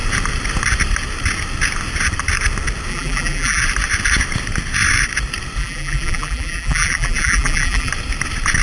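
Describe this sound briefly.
Mountain bike riding fast down a dirt and gravel trail: wind buffeting the camera microphone, with the constant rattle and short knocks of the bike over the rough ground.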